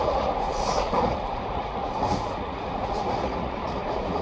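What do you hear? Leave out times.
Running noise of a JR West 223 series 2500 subseries electric train heard inside the passenger car: a steady rumble of wheels on rail.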